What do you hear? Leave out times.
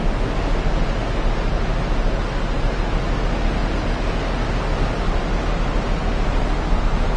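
Steady rushing of water churned up by a cruise ship's thrusters as the ship pulls away from its pier, with a deep rumble underneath.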